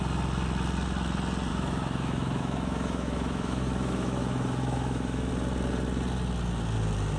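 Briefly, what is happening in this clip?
Diesel engine and vibrating base plate of a BOMAG BPR 65/70 D reversible plate compactor running on gravel, a loud steady drone.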